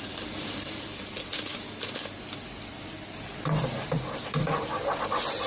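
Curry powder sizzling in hot oil in a steel pot with a steady hiss, as it is 'burned' (toasted) before the meat goes in. A wooden spoon stirs and scrapes it, with a few clicks and two sharper knocks on the pot about three and a half and four and a half seconds in.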